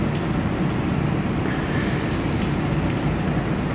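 Steady low background rumble with faint scattered clicks.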